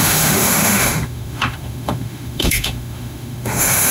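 Tyco HO scale 0-6-0 steam locomotive with a Power Torque motor running on model track with a faint hiss, an uneven runner whose trouble the owner puts down to its armature. The hiss dies away about a second in, leaving a few light clicks, and comes back near the end.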